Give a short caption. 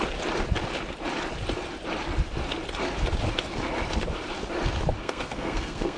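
Factor gravel bike riding a dirt forest singletrack: tyres rolling over dirt and leaves, with frequent irregular knocks and rattles as the bike jolts over roots and stones.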